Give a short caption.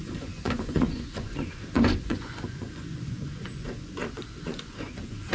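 Irregular clicks, knocks and rattles of hands and hardware working inside a pickup's steel door shell while a side mirror's mounting nuts are fitted by reaching through the door's openings. The knocks come singly and in small clusters.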